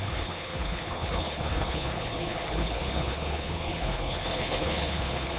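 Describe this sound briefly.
Quadcopter in flight: its motors and propellers give a steady buzzing hum with a heavy low rumble of buffeting.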